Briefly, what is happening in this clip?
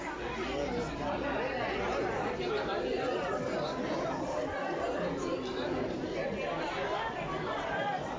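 Crowd chatter: many people talking at once, their voices overlapping so that no single voice stands out.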